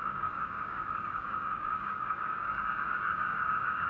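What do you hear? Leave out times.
A dense night chorus of black-spectacled toads (Asian common toads) trilling without a break.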